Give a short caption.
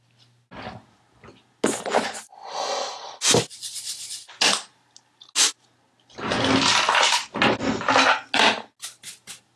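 Handling noises of a morning routine: a string of sharp clicks and knocks.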